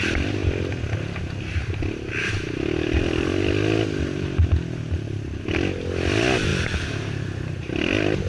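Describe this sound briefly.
Youth racing quad's engine revving up and down again and again as it is ridden hard over a rough trail, with frequent sharp knocks and rattles from the machine bouncing over bumps.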